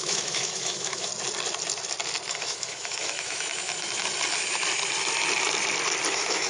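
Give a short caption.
Electric motor and propeller of a Parkzone Corsair RC foam warbird buzzing past on low passes.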